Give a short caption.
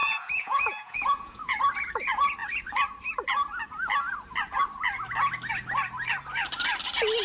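Recorded bird lure calls, several calls layered together.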